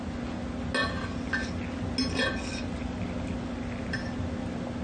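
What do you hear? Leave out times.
Metal fork clinking against a glass plate while picking up food.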